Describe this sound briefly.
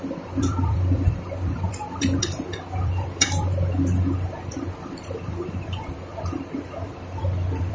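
Close eating sounds of rice and chicken curry eaten by hand: chewing and mouth clicks, with fingers squishing through the rice, as many small scattered clicks over a low hum that comes and goes.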